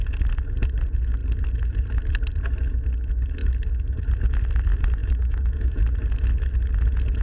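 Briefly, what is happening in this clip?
Steady low wind rumble on an action camera's microphone during a mountain-bike ride, with faint scattered ticks and rattles from the bike on the trail.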